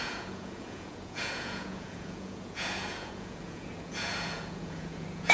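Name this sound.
breathing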